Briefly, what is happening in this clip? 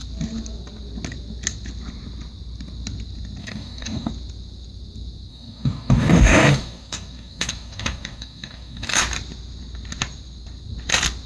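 Plastic clicks and rattles of a home-built Lego rubber-band pistol being handled and reloaded, with a few louder knocks.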